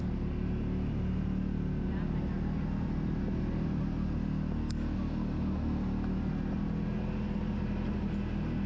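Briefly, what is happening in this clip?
Side-by-side UTV engine running steadily at trail speed, with tyre and gravel noise.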